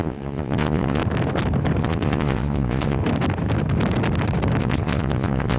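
Wind buffeting the microphone at the open door of a passenger train running at speed, with uneven gusts over the steady low rumble of the coaches on the track.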